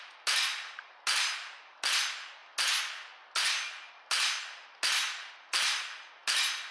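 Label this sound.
rifle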